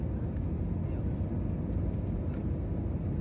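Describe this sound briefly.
Steady cabin noise of an Airbus A320-214 on final approach, heard from a window seat over the wing: a constant low rumble of its CFM56 engines and rushing airflow.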